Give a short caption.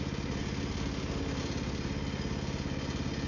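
Portable bandsaw sawmill's gas engine running steadily.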